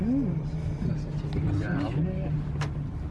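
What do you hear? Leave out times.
Passenger lift climbing inside the Eiffel Tower, heard from inside the cabin: a steady low rumble and hum.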